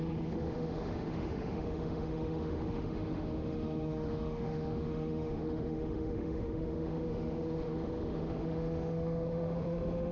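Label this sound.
motorcycle engine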